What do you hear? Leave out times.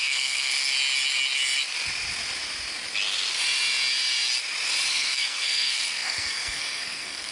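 Handheld angle grinder grinding a steel machete blade, its pitch and loudness wavering and dipping as the disc is worked on and off the metal.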